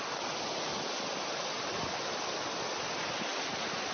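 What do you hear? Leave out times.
Creek water running and splashing over granite boulders and small cascades of a waterfall: a steady wash of flowing water.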